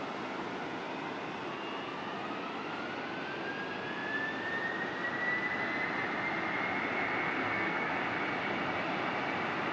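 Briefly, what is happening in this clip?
Boeing 767-300ER's twin turbofan engines spooling up to takeoff power.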